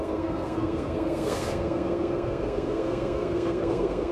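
Tram running on its rails, heard from inside the passenger car: a steady rumble with a constant hum, and a short hiss about one and a half seconds in.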